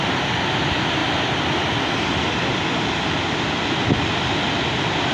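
Steady rush of a swollen, muddy flood torrent pouring through a bridge's piers. A short low thump comes about four seconds in.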